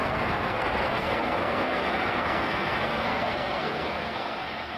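Water from street works running down the road surface: a steady rushing that fades away over the last few seconds.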